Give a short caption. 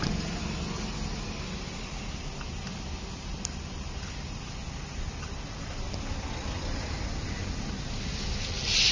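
Small two-stroke petrol sprayer engine idling steadily.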